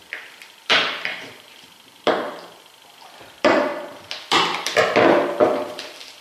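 Sharp knocks of hand tools working at the steel bead of a large truck tyre as its rubber is cut and stripped down to the bead wire. A series of separate strikes, each ringing out briefly, coming faster near the end.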